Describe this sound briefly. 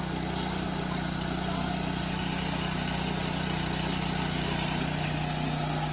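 Wright Velke 36-inch walk-behind mower's engine, just started, running.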